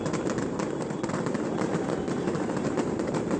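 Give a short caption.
Fireworks going off in a dense, continuous run of sharp pops and crackles.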